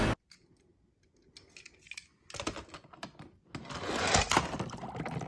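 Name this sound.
toy car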